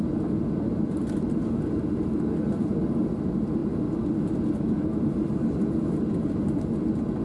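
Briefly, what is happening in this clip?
Steady cabin noise of a Boeing 737-700 taxiing after landing: the CFM56-7B engines at taxi idle over a low rumble, heard from inside the cabin by the wing.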